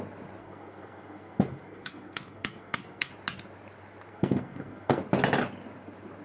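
A tool taps the camshaft out of a 70cc motorcycle's aluminium cylinder head: six sharp, ringing metal-on-metal taps, about four a second. A dull knock comes before them, and a few knocks and a rattle follow as the head is handled.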